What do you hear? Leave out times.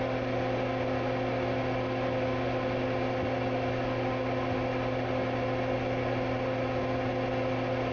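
Soldering fume extractor fan running with a steady hum.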